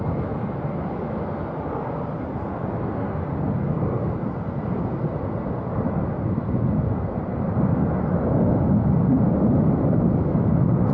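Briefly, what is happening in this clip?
Jet noise of a Boeing 767-400ER's twin General Electric CF6-80C2 turbofans at takeoff power as the airliner climbs out.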